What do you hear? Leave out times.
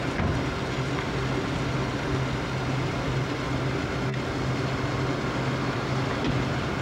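Steady low mechanical hum of outdoor machinery.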